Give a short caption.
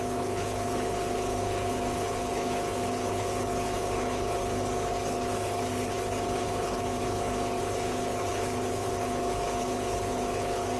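Aquarium filter pump humming faintly and steadily, with no change throughout.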